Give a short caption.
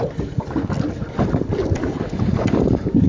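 Wind buffeting the microphone aboard a small fishing boat.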